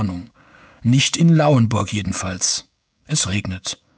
lauenburg (elbe) - zuendholzfabrik
Produktion: Deutschlandradio Kultur/Norddeutscher Rundfunk 2009
Lauenburg Elbe, Germany, 8 August 2009, ~22:00